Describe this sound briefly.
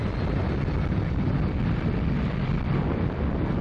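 Boeing 757-200's twin jet engines running at taxi power as the airliner rolls away down the runway, with steady wind buffeting the microphone.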